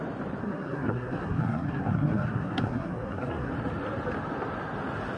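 Steady outdoor background noise: an even, low rumbling haze with no distinct events.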